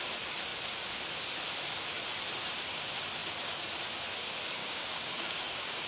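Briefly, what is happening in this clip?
Heavy rain mixed with hail pelting a paved street and parked cars: a steady, dense hiss that does not let up.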